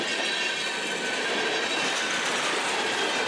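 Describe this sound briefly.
Freight cars of a long mixed freight train, tank cars and hopper cars, rolling past close by. The steel wheels clack over the rail joints, with a wavering high squeal from the wheels on the rail.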